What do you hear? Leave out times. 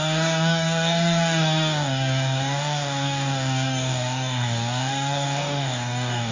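Two-stroke chainsaw running at high revs while cutting into a tree trunk, its pitch sagging again and again as the chain bogs in the wood and picking back up between.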